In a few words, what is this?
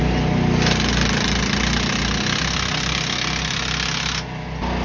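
engine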